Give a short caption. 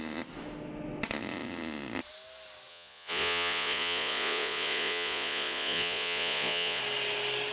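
Metal fabrication on steel exhaust header tubes in short cuts.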